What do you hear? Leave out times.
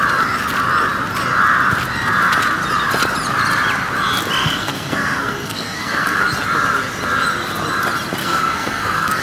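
A constant, dense chorus of many birds calling, pulsing without a break, with the odd sharp knock of a football being kicked.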